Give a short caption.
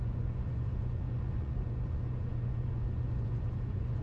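Steady low drone of engine and road noise inside a truck cab cruising on the highway.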